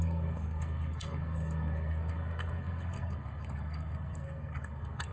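A cat chewing wet food from a plate close by, with scattered small sharp clicks, over a low steady hum that slowly fades.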